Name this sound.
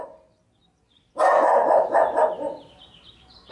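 dog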